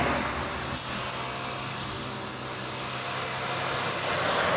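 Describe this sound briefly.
Brush cutter fitted with a grass-cutting blade, its small engine running steadily as it mows grass.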